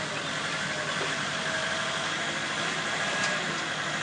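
Forklift engine running steadily as the operator works the forks under a car on a flatbed truck: an even mechanical hum and hiss with no breaks.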